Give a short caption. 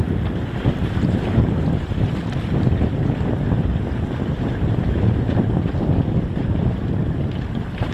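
Wind buffeting the microphone, a rough low rumble that rises and falls, with water splashing against the hull of a small boat.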